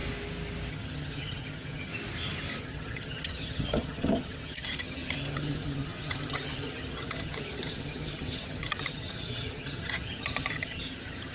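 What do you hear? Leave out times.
Small metal clicks and clinks of a hand tool working the rotor nut of a Shimano Sienna 2500 FE spinning reel.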